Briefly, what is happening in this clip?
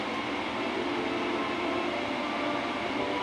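Steady cabin noise of an airliner in flight: the even rush of airflow and engines heard from a passenger seat.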